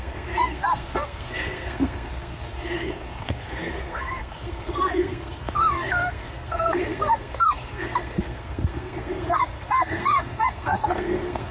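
Five-week-old Miniature American Shepherd puppies whimpering and yipping in short high squeaks, scattered through, with a quick cluster near the end.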